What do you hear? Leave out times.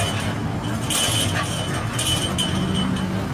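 A sheepadoodle and a Doberman Pinscher puppy play-fighting: scuffling, with a few short metallic jingles and clicks, over a steady low hum.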